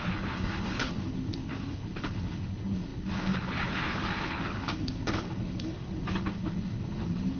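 Hand-held roller tool for sheet metal worked along the edge of a steel sheet: irregular metallic clicks and knocks, with a stretch of scraping a few seconds in. A steady low hum runs underneath.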